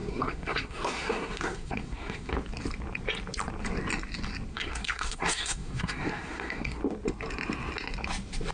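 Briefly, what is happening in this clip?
Close-miked chewing of soft banana cream cake, with many small wet mouth clicks and smacks throughout.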